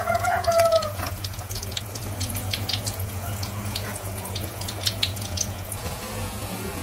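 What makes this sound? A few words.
chicken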